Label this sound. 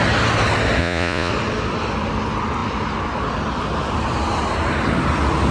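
vehicle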